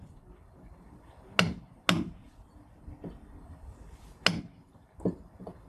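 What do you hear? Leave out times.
Caulking mallet striking a caulking iron, driving oakum into a wooden deck seam to tuck in the loose ends: about six sharp blows at uneven intervals, with a few lighter taps between them.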